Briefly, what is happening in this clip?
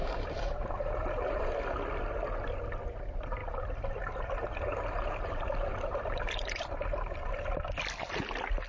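Underwater water noise picked up by the camera.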